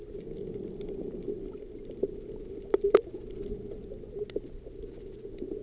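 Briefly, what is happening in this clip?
Muffled underwater noise recorded while snorkeling: a steady dull rush of water with many small scattered clicks and crackles, and a few sharper ticks.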